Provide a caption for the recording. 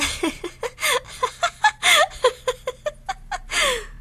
Girl laughing and gasping
some laughter i recorded of myself with the pitch and treble raised
girl, happy, laughing, laughter, woman, chuckle, giggle, laugh, giggling, female